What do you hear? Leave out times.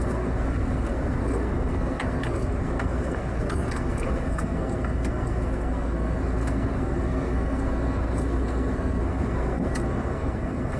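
Scania R440 truck's six-cylinder diesel engine droning steadily, heard inside the cab.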